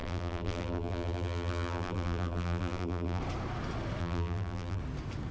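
Motorbike engine running under way, with wind rushing over the microphone and street traffic around it.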